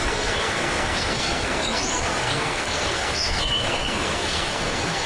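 Several small birds chirping, with short rising and falling calls scattered throughout, over a steady outdoor background noise.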